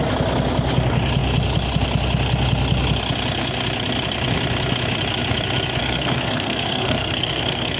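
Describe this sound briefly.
A 1998 Ford heavy truck tractor's diesel engine coming to life.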